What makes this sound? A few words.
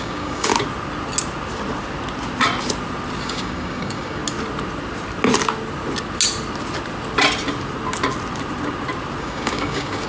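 boot repair tools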